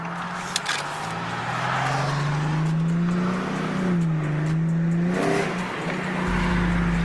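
Infiniti G37's 3.7-litre VQ37 V6 engine pulling under acceleration, its pitch climbing, dipping briefly about four seconds in, then climbing again.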